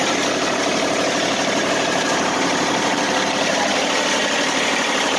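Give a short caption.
Wood-Mizer LT50 Wide sawmill's engine running steadily, left running to warm the mill and thaw its frozen water-lube line.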